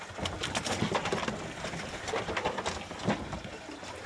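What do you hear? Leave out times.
Handling noises around a cooler on a small boat's deck: a run of clicks and knocks.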